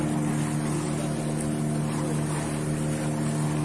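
A tour boat's engine running steadily, an unchanging engine note with a constant hiss of water and wind over it.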